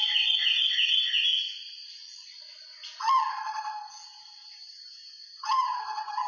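White zebra dove (perkutut) cooing in its cage. A quick run of pulsed coo notes lasts about two seconds, then two shorter coos follow, one about midway and one near the end, each dropping in pitch and holding.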